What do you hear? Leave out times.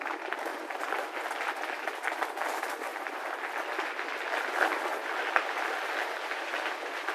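Bicycle tyres rolling over loose gravel at riding speed: a steady crunching rush scattered with many small clicks and rattles.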